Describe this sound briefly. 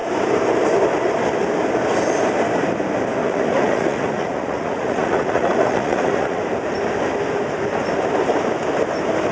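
Freight train of tank cars and covered hoppers rolling past, a steady loud noise of steel wheels on the rails.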